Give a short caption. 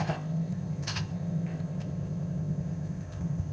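Dump truck engine running steadily with a low, even hum as the hydraulic hoist tips the loaded body higher.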